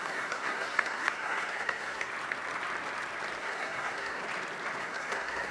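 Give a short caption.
Audience applauding.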